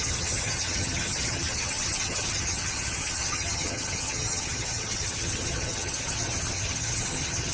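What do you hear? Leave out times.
Umbrella-jet fountain nozzles running, thin bell-shaped sheets of water falling back into the pool with a steady, even splashing rush.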